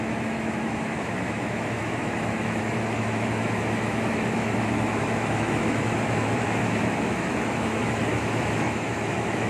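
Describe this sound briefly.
Diesel-electric locomotive idling.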